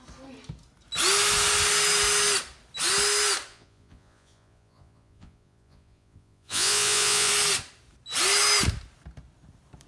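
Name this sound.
miter saw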